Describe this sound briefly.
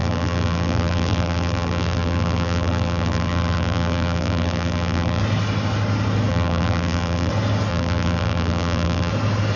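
John Deere S790 combine harvester running under load as it harvests: a steady diesel engine and threshing drone.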